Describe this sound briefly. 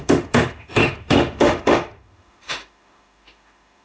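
A hammer striking the last two fixings into a wooden gallery rail's metal brackets.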